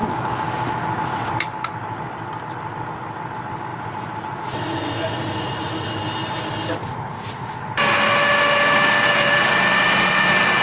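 Machinery of a tracked MLRS rocket launcher running with a steady whine of several held tones, starting abruptly about seven and a half seconds in and cutting off about five seconds later. Before it comes a fainter whine and, near the start, a sharp click.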